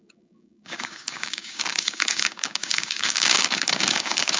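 Clear plastic bag of jewelry crinkling as it is handled and opened. Starts about a second in and grows louder.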